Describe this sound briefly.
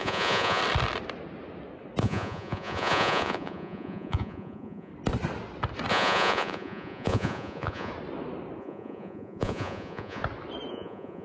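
Fireworks display.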